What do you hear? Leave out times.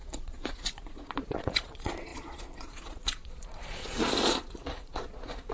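Close-miked eating: a fried dumpling bitten and chewed with crunching and many small wet mouth clicks, with a few louder, longer stretches of crunching spread through.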